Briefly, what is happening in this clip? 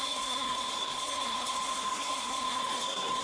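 Milling head of a CNC horizontal boring machine drilling with a carbide drill under flood coolant: a steady two-tone whine over the hiss of coolant spray.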